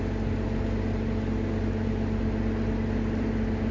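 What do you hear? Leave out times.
Small workboat's engine running steadily under load as it pushes a laden wooden barge.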